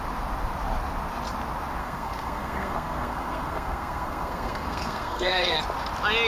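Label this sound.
golf shot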